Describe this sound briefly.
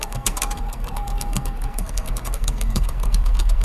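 Rapid typing on a computer keyboard: a quick, continuous run of key clicks.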